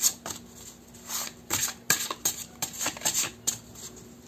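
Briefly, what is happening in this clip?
A deck of glossy tarot cards from the pocket-edition Osho Transformation Tarot being shuffled by hand, overhand style. The cards slide and rub against each other in bursts of quick strokes, with short pauses between the bursts.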